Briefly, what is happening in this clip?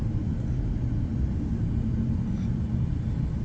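Car road and engine noise heard from inside the moving car.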